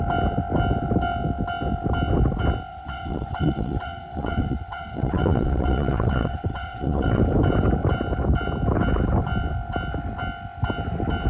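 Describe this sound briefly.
Sangi Railway electric train pulling in alongside a station platform.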